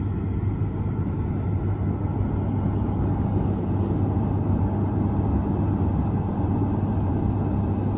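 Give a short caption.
Fan heater running: a steady hum and whir from its blower.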